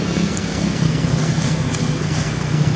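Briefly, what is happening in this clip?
A steady low engine hum, with scattered small clicks and rustles over it.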